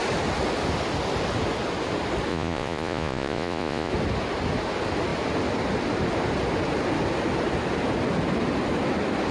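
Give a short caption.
Ocean surf breaking and washing up the sand at the water's edge.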